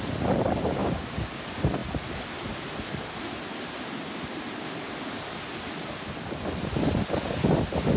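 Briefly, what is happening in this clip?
Flood-swollen stream rushing steadily over a low concrete weir, the high water a typhoon has left.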